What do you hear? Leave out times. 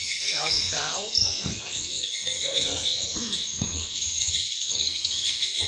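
Swiftlet calls played through tweeter speakers mounted on the nesting beams: a dense, continuous high twittering that does not let up.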